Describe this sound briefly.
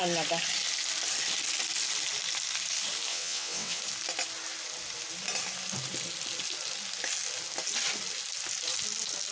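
Potato chunks sizzling as they fry in oil in an aluminium kadai, stirred and scraped with a metal spatula.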